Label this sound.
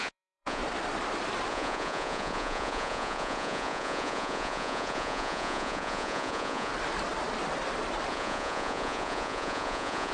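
stream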